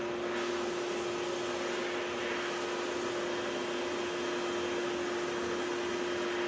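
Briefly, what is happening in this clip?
A narrow-gauge steam locomotive blowing off steam: a loud, steady hiss with a single tone under it, from steam released to relieve boiler pressure.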